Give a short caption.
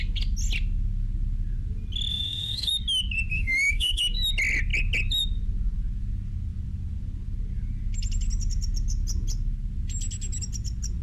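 Orange-headed thrush singing at full voice, a varied run of rapid whistled and chattering phrases.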